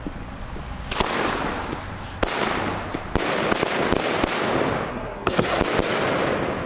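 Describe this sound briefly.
Funke Blitzgewitter firework battery firing.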